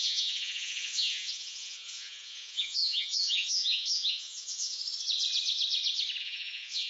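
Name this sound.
songbird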